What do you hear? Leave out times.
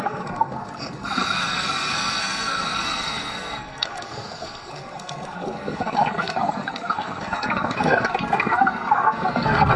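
Scuba diver breathing through a regulator underwater: two hissing inhalations with a whistling tone, alternating with loud bursts of gurgling exhaled bubbles.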